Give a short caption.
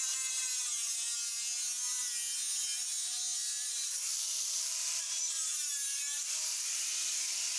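Angle grinder with a cut-off wheel cutting through a sheet-steel floor-pan panel, a steady high whine whose pitch sags as the wheel bites into the metal.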